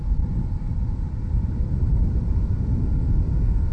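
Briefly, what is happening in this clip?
Remote-controlled carp bait boat's brushless inrunner motor (2845, 3100KV) running at full throttle, a steady thin motor whine under a heavy low rumble of wind on the microphone.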